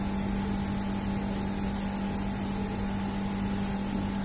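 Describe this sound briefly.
Steady electrical hum with a hiss, unchanging throughout, with no bird calls or other events.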